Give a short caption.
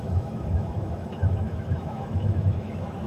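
Steady low road and engine rumble of a car driving at highway speed, heard from inside the cabin, swelling and easing slightly as it goes.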